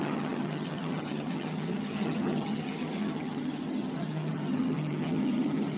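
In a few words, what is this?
vehicle engine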